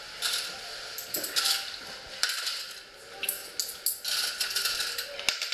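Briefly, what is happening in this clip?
Irregular sharp clicks and light clatter, a dozen or so scattered through the stretch, over a steady hiss.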